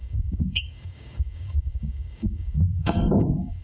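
Microphone handling noise: irregular low thumps and rumble, with a sharp click about three seconds in.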